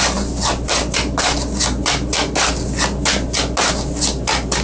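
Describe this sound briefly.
A deck of tarot cards being shuffled by hand, overhand style.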